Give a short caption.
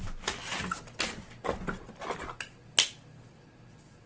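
Trading cards and their pack wrappers being handled: an irregular run of short rustles, slides and clicks.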